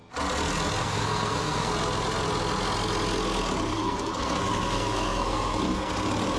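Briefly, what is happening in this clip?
An engine-driven machine running steadily and loudly.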